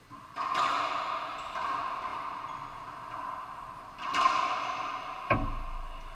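Racquetball shots in a rally: sharp cracks of racquet on ball and ball on the walls, about half a second in and again past the middle, each ringing on in the enclosed court's echo, then a heavier thud soon after.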